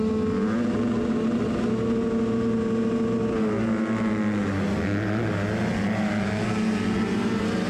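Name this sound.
dirt bike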